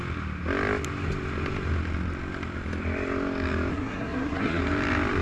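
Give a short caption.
450-class production ATV's single-cylinder four-stroke engine revving up and down with the throttle as it races over a dirt track, heard onboard with wind noise on the microphone. Occasional sharp thumps break in.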